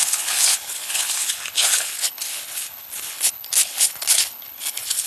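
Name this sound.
dry leaves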